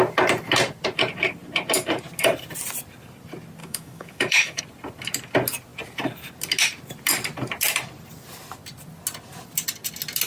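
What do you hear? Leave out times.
Bolts, nuts and a wrench clicking and clinking against a steel bracket as a dual-chamber master cylinder is bolted into place. Scattered light metal clicks, with busier runs of clinking later on.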